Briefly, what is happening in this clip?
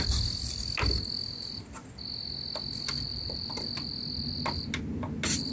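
Sharp clicks of the garage door keypad being pressed.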